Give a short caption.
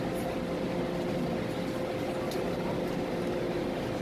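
Steady interior hum of an MTR train carriage: an even rumble with a few held, steady tones.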